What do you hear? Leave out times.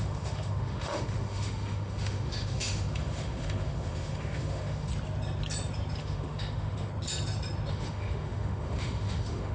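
Scattered light clicks of a plastic spoon against a ceramic bowl while someone eats, over a steady low hum.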